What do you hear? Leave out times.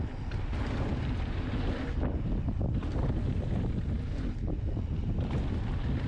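Wind buffeting the action camera's microphone over the rumble of mountain bike tyres rolling on a dirt and gravel trail, with frequent knocks and rattles from the bike over bumps.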